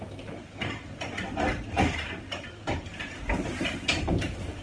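Clothes being handled and pulled out of a wardrobe: faint rustling of fabric with a string of light clicks and knocks.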